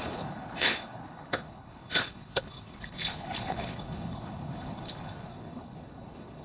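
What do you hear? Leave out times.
Heavy kitchen knife striking the hard shell of a mature coconut in sharp knocks to crack it open.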